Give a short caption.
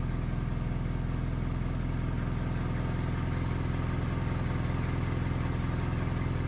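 Car engine idling steadily, heard from inside the car.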